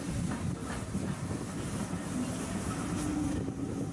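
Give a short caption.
1878-built LB&SCR Stroudley A1X 'Terrier' 0-6-0T steam tank locomotive No. W11 'Newport' running past with its coaches: steam hissing and the train running on the rails, a steady loud sound throughout.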